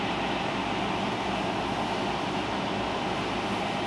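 Electric fan running steadily, an even, unbroken noise.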